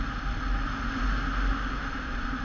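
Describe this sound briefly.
KTM 690 Enduro R's single-cylinder engine running steadily as the bike rides along, with wind rumble and road noise.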